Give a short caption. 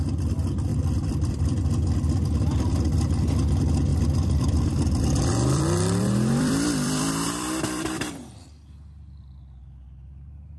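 Twin-turbo Chevrolet Silverado pickup doing a burnout on drag slicks.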